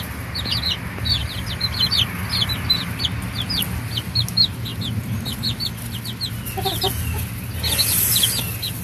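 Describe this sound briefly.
Young chicks peeping steadily: a continuous stream of short, high chirps.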